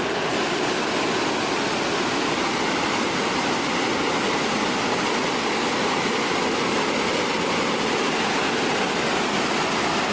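Creek in flood: fast, muddy floodwater rushing steadily.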